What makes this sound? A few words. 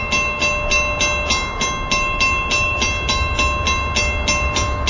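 crossing bell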